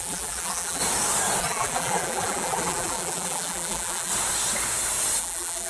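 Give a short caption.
Airbrush spraying paint with a steady, thin high hiss of compressed air.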